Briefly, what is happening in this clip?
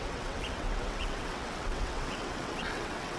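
Steady wash of sea surf breaking in a rocky cove, with a few low gusts of wind on the microphone.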